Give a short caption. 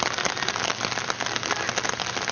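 Steady rain with a dense patter of drops.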